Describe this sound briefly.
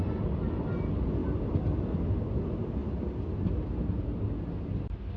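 Passenger train coach running slowly under a 20 km/h speed restriction, heard at the open doorway.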